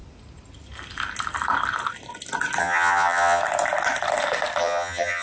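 Herbal tea poured from a glass teapot into a ceramic cup: a steady trickle of liquid that starts about a second in and stops just before the end.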